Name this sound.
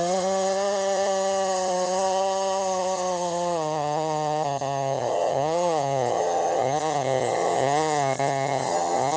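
chainsaw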